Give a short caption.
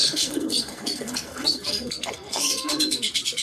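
Domestic pigeons cooing continuously in a loft, with short high-pitched chirps from smaller birds mixed in.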